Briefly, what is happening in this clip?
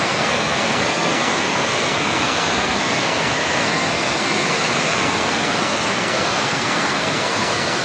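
Fast mountain river rushing over rocks: a steady, even rush of water.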